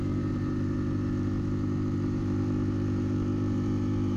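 Mercury F5 M five-horsepower four-stroke outboard running at a steady, unchanging speed while it pushes an inflatable PVC boat on the plane.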